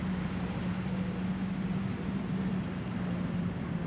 Soundscapes > Urban
Splott - Park Distant Industry Pigeons Seagulls Bugs Distant Traffic Beeps - Splott Park
fieldrecording, splott